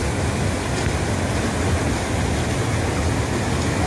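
Steady rushing of a flooded, swollen river, with a low rumble of wind on the microphone.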